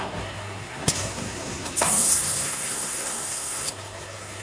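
Automatic carton sealer taping a box, its drive motor humming steadily under a short clatter and a click. About two seconds in, a loud hiss of packing tape being pulled off the roll begins, then cuts off suddenly near the end as the tape is cut.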